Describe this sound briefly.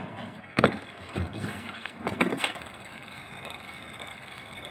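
Skateboard riding on a skatepark ramp and ground: wheels rolling and the board knocking and slapping down in a series of sharp clacks, as it does when a trick is popped and landed or bailed. The knocks come in a cluster.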